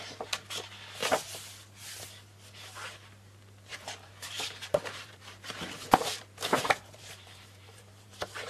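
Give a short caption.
Large pages of a scrapbook paper pad being turned and sheets of paper handled: irregular rustles and flaps, some sharper than others, over a steady low hum.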